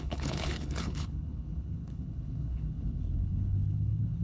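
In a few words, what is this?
plastic bag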